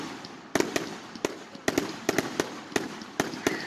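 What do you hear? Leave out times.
Fireworks going off in quick succession.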